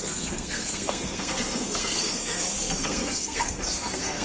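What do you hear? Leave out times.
Rows of belt-driven kohlu oil presses in a mustard-oil mill running together: a steady, dense mechanical clatter with scattered knocks.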